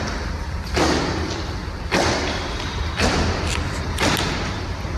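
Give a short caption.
Badminton rally.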